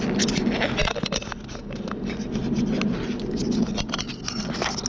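Handling noise from a handheld camera: rubbing and scraping with scattered clicks, two sharp knocks standing out about a second in and about four seconds in, over a low steady hum.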